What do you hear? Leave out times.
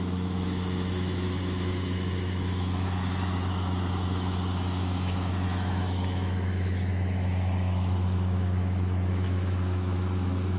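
A steady low machine hum with a fixed pitch and a stack of overtones, growing gradually louder.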